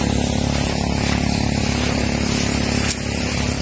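A small engine running steadily, a continuous drone with a hiss over it, dipping briefly in loudness about three seconds in.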